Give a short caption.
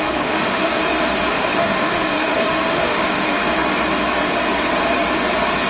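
Propane lampworking burner running with a steady rushing hiss of flame and gas.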